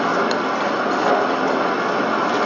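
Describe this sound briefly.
Small metal lathe running with its change gears set up for thread cutting: a steady mechanical gear clatter with faint ticks scattered through it.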